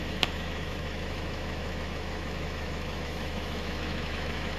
Sound effects > Other mechanisms, engines, machines
clip auto (17)
Auto, Avensis, Toyota